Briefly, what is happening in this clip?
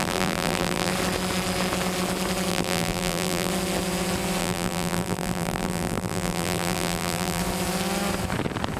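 DJI Phantom 1 quadcopter's motors and propellers buzzing steadily, heard through the camera mounted on the drone, with wind noise on the microphone.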